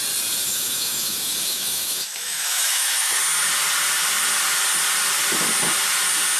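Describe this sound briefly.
Handheld electric circular saw cutting through a wooden panel, running loud and steady.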